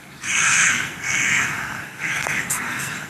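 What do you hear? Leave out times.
Crows cawing in flight.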